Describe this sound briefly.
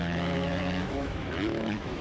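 KTM SX 250 two-stroke motocross engine ridden hard, its revs climbing and dropping back over and over as the throttle is opened and shut around the track.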